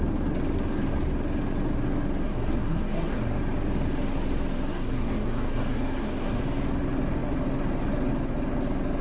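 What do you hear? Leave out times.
Scania OmniCity bus heard from inside the saloon.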